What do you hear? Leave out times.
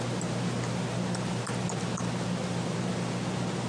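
A few faint, sharp computer clicks from a mouse and keyboard, spaced irregularly.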